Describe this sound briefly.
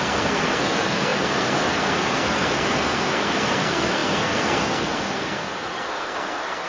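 Steady rushing of water from a waterfall pouring over a ledge, giving way to the quieter rush of a rocky stream.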